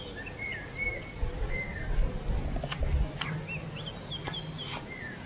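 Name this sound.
bird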